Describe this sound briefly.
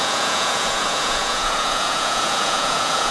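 Handheld hair dryer blowing continuously to dry wet watercolour paint, with a steady high whine and a lower tone that wavers up and down as it is moved over the paper.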